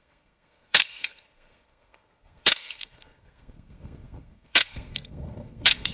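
Altaros SA Assassin semi-automatic PCP air rifle firing four shots, each a sharp crack, spaced one to two seconds apart.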